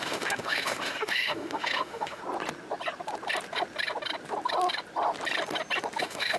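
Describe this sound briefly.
Partridges calling.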